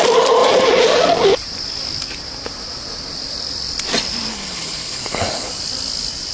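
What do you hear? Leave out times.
Steady high chirring of crickets.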